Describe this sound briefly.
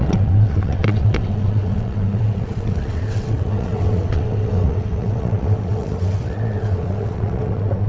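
Inside a JR Shinkaisoku electric train running on the line, with a steady low rumble of wheels on rail.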